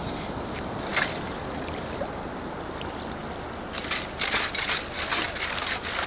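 Shallow water washing over cobbles, with a single knock about a second in; from about four seconds in, a rapid, loud clatter of stones and gravel scraping and rattling in a long-handled perforated metal sand scoop as it digs into the rocky bottom.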